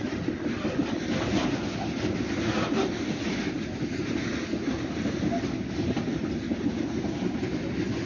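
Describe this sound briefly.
Freight train of loaded log wagons rolling past, with a steady low rumble and irregular clacks of the wheels over rail joints.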